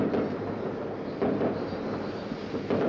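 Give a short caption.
Fireworks salute shells fired from salute vehicles bursting.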